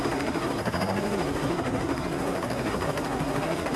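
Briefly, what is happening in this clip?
Diesel train running steadily: a loud, even mechanical rumble with a fast pulsing and a few steady whining tones over it.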